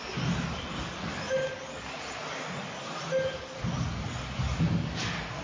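1/10-scale electric 2WD off-road RC cars racing on an indoor astroturf track: high motor whines that rise and fall with the throttle, dull thumps as the cars land and hit, and a short beep twice.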